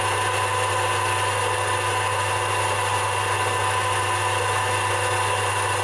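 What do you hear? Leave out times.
Sherline micro lathe running at maximum speed in bottom gear, a steady high motor whine over a low hum, while a homemade carbide insert turns aluminium.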